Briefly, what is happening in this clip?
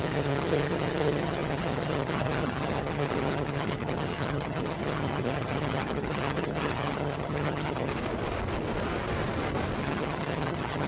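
Howling wind buffeting the microphone of a Formula Ford race car's onboard camera at speed.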